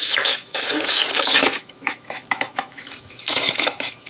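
Stacked potato crisps rustling and scraping inside a cardboard Pringles can as a hand fishes one out. The rustling comes in a few scratchy bursts with small clicks between them.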